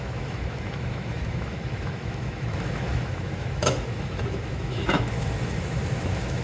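A glass saucepan lid set down on the pan, clinking twice about a second apart, first about three and a half seconds in, over a steady low rumble.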